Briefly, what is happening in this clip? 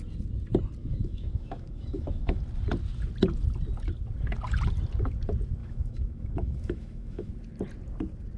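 Irregular knocks and clicks of gear being handled on a small boat, over a steady low rumble of water and wind.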